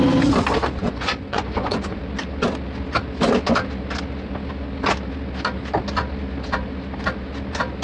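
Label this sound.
motor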